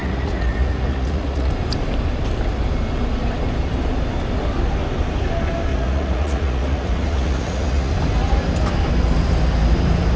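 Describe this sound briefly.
City street ambience: a steady low rumble of road traffic from passing cars, with faint distant voices now and then.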